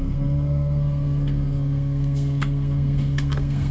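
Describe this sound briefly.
Bus engine running with a steady low hum, heard from inside the passenger cabin.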